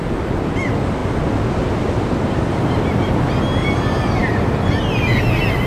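Ocean surf washing steadily onto a beach, with faint bird chirps scattered through it, a few more toward the end.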